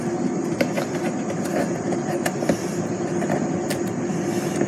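A steady mechanical hum with a few faint scattered clicks.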